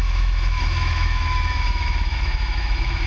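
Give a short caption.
Motorcycle engine running steadily at road speed under a heavy low rumble.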